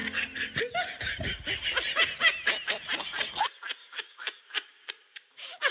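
Laughter in a quick run of short high-pitched bursts, thinning out to scattered short bursts a little past halfway through.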